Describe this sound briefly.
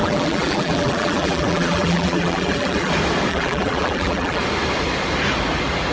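An EF66 electric locomotive passes at speed hauling a container freight train.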